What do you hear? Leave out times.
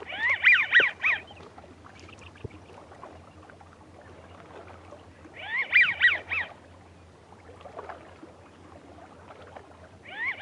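American wigeon calling.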